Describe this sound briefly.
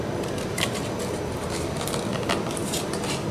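Small handling noises of fingers bending thin wire over against the back of a foam board: a few scattered faint clicks and scratches.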